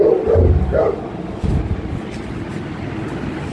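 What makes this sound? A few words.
dog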